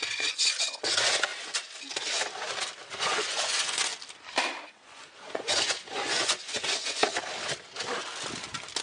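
Feed pellets rattling and sliding against plastic as a plastic scoop digs into them in a plastic feed bin, in several bursts with short pauses, with sharp clicks of the scoop and bins knocking.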